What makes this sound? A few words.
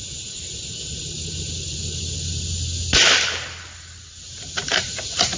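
rifle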